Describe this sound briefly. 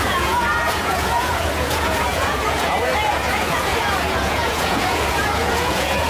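Many overlapping voices of spectators shouting and calling in an indoor pool hall, over the continuous splashing of swimmers' strokes in a race.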